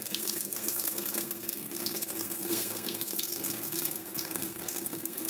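Kitchen tap running steadily into the brimming upper chamber of a stovetop moka pot, the water splashing around the central spout and spilling over into the sink, with a faint steady low tone under it.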